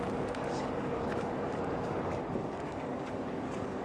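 Steady low hum of a passing 1000-foot Great Lakes freighter's machinery, over a haze of wind and water noise.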